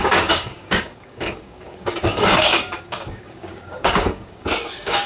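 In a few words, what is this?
cookware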